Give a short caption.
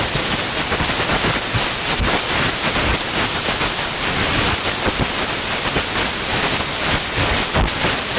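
Loud, steady static-like hiss, strongest in the high end, with no tone or rhythm in it.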